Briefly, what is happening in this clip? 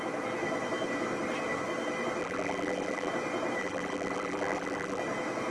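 Tuda Jumbo 1250/4000 engine lathe running with its spindle turning under power: a steady hum of the geared headstock and 30 HP drive, with several constant whining gear tones on top.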